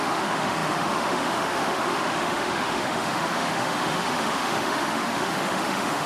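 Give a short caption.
Steady, even rushing noise of fast, typhoon-swollen river water mixed with city traffic. No distinct engine note stands out.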